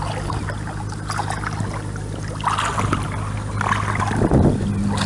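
Shallow water splashing and sloshing as a person wades through a flooded field, with the loudest splash about four seconds in.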